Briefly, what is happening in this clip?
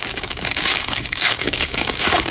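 Foil wrapper of a Panini Chronicles trading-card pack being torn open by hand: crinkling with sharp crackles.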